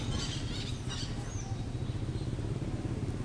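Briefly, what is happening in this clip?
Low, steady drone of a motor vehicle engine running.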